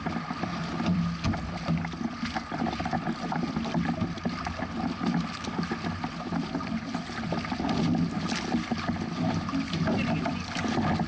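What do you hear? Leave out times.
Water rushing and slapping against a small sailing catamaran's hulls as it moves through choppy waves, with wind buffeting the microphone.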